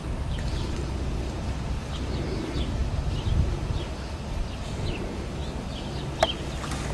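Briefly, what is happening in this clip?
Water splashing and sloshing in a plastic wading pool as a dog paws and stomps in it.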